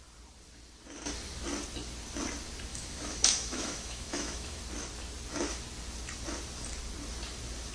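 A person chewing a mouthful of crunchy ring cereal in milk. Starting about a second in, there are irregular soft crunches and mouth clicks over a steady low background.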